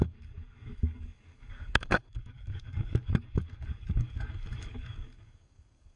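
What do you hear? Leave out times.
A camera strapped to a running Irish Terrier, jostled by its strides: a fast, uneven run of thumps, knocks and clicks with rubbing and scraping as the dog moves over gravel under a porch.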